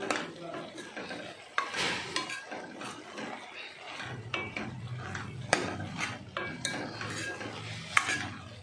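A steel ladle stirring sweet corn kernels in a metal kadai, scraping through the kernels and clinking against the pan, with several sharp ringing clinks spread through the stirring.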